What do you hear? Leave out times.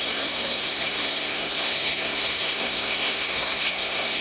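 Compressed air hissing steadily through a 5-inch gauge Stirling Single model locomotive chassis as it runs in reverse on air, its driving wheels and valve gear turning, with faint quick beats under the hiss.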